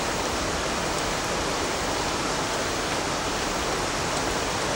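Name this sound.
hiss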